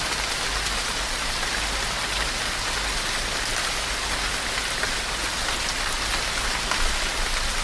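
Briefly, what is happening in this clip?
Rain falling steadily: an even hiss with scattered sharp ticks of individual drops.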